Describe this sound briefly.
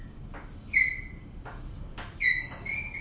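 Chalk writing on a blackboard: a run of quick taps and scraping strokes, with several short, high squeaks of the chalk.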